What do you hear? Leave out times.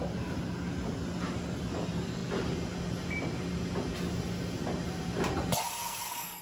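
Mazak VCS-530C vertical machining center making an automatic tool change: a steady hum and hiss.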